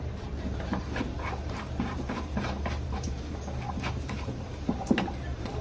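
Irregular light clicks and scrapes of plastic flush-valve parts being handled and fitted inside a toilet cistern, over a steady low hum.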